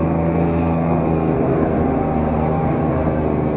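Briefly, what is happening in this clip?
A motor running steadily.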